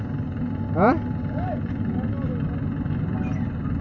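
Mahindra 585 DI Sarpanch tractor's four-cylinder diesel engine idling steadily, a low even rumble.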